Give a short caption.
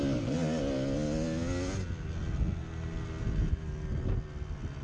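Trail motorcycle engine working under load, revving up and down.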